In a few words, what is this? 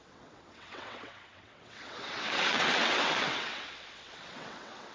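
ocean waves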